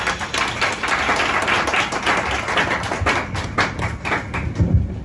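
Scattered clapping from a small audience, thinning out near the end, with a few low thumps about four and a half seconds in.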